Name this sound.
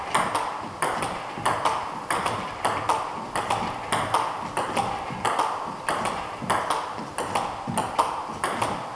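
table tennis ball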